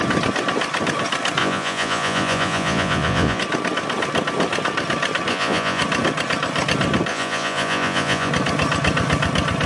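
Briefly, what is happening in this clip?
Single-cylinder diesel engine of a Kubota walk-behind two-wheel tractor, chugging steadily under load while pulling a plough through dry soil.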